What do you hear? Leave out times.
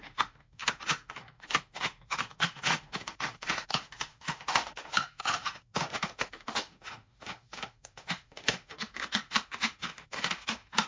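Plastic cosmetic packaging (blush and bronzer sticks, small compacts) clicking and clacking as it is set down and arranged in clear acrylic organizer trays: many small sharp taps in quick, irregular succession.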